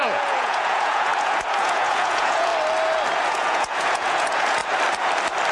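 Large football stadium crowd cheering and applauding a home goal, a steady dense noise of many voices and clapping.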